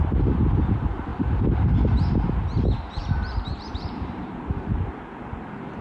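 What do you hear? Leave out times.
Wind buffeting the microphone in irregular low gusts over a faint outdoor hum.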